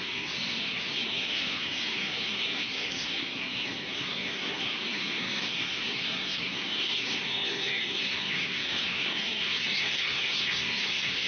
B, West End Colony, Block D, Moti Bagh, New Delhi, Delhi, India - 04 Common Myna everyday board meeting
Evening hordes of birds, finding its place on trees.
Zoom H2n + Soundman OKM
12 January